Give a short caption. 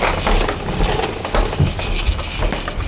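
Plastic toys and frame of a Fisher-Price Rainforest Jumperoo baby jumper rattling and clicking as the baby bounces and bats at them.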